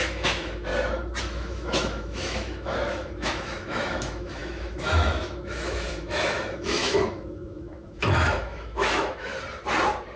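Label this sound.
breathing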